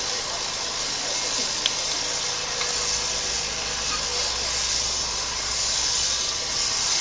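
An engine running steadily outdoors over a constant hiss and the murmur of a crowd, with a low hum that comes in about three seconds in. There is a single sharp click a couple of seconds in.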